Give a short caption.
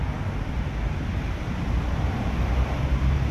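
Steady outdoor traffic noise with a low engine hum underneath.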